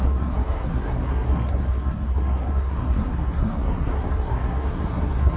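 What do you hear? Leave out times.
Steady running noise in the driver's cab of an NS ICM (Koploper) intercity train.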